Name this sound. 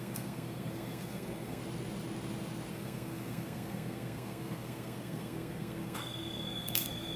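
electrocautery unit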